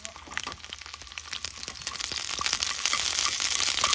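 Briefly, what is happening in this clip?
Oil sizzling and crackling in a skillet of potato chunks on a camp stove.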